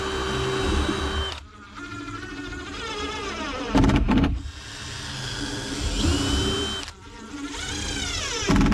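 Electric drill running in several short bursts of about two seconds each, its whine dropping in pitch as each burst ends, with a couple of sharp clicks between bursts.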